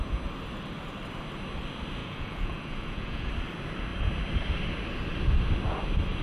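Airliner engine noise, a steady distant rumble with a whine that grows a little stronger about four and a half seconds in, mixed with wind buffeting the microphone.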